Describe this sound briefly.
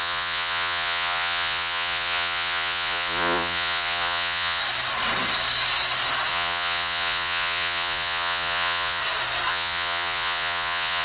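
A high-speed electric motor, such as a vacuum or blower, spins up to a steady high whine over a broad rushing hiss, runs evenly.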